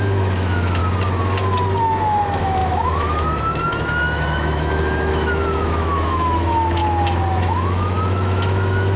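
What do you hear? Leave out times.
Fire engine siren wailing, heard from inside the cab over the truck's engine drone.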